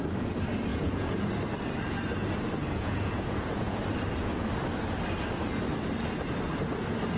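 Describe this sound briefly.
Train cars rolling steadily past on the rails, a continuous clattering rumble of wheels on track with faint wheel squeals here and there.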